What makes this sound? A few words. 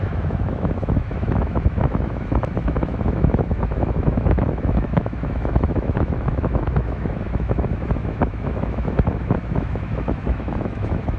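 car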